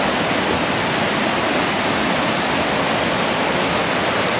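A river rushing over rocks, a steady, even sound of flowing water that holds the same level throughout.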